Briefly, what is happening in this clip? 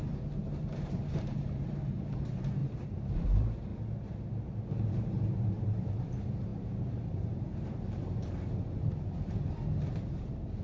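Steady low drone of a vehicle's engine running as it moves slowly, heard from on board.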